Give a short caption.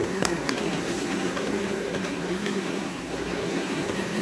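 Room tone: a steady low mechanical hum, with a few faint clicks.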